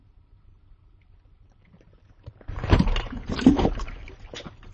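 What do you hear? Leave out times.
Car tyre rolling over and crushing objects in three separate bursts.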